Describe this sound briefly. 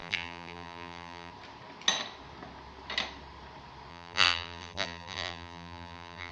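Kitchen clatter of dishes and cutlery being handled: a dozen or so sharp clinks and knocks at irregular intervals.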